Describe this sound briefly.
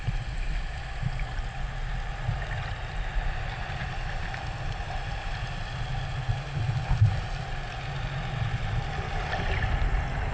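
Muffled underwater noise picked up by a camera in its housing: a steady low rumble with faint steady tones above it and a few dull knocks.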